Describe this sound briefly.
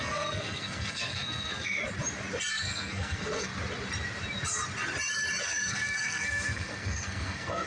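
Freight train of tank cars rolling past at close range: a steady rumble of steel wheels on rail, with thin, intermittent wheel squeals.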